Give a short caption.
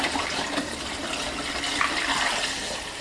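Used Evapo-Rust rust remover pouring out of a foil pan through a plastic funnel into a jug, with part of it spilling onto the workbench.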